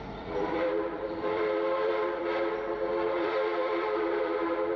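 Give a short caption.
An approaching train sounds a multi-note warning chime.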